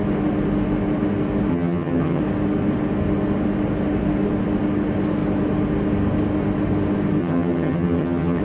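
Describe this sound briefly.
A steady, even hum and hiss with a low, unchanging drone, of the kind a running fan or motor makes.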